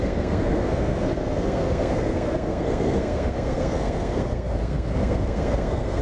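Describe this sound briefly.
Steady wind rushing over the helmet-camera microphone at road speed, over the low drone of a Honda Integra's parallel-twin engine and its tyres.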